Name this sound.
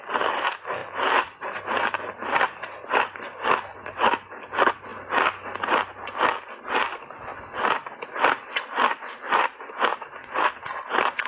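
ice chewing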